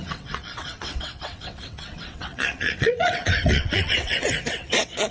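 Laughter in short choppy bursts, getting louder about two seconds in.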